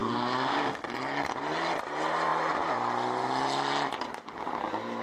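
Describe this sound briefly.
Rally car engines at full throttle, rising in pitch through each gear and dropping back at every shift, with sharp cracks at the gear changes, as cars accelerate out of corners on a tarmac rally stage.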